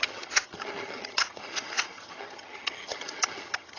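Footsteps through dry grass and leaf litter, with twigs snapping underfoot in sharp, irregular cracks, about eight of them.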